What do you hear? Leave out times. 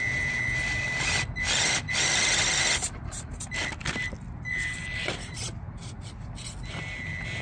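Traxxas TRX-4M 1/18 electric mini crawler, fitted with Injora underdrive gears, climbing over rocks: its drivetrain whirs in short spurts while the tyres and chassis scrape and click against the stone. A thin, steady high tone comes and goes underneath.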